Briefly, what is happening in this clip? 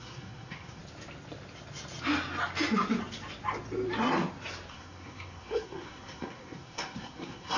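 Muffled hums, grunts and stifled laughs from people with fruit snack strips in their mouths, working the candy in without hands.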